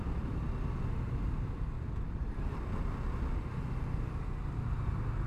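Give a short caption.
Steady wind noise over the microphone of a moving motorcycle, with the Kawasaki Ninja 650's parallel-twin engine running underneath.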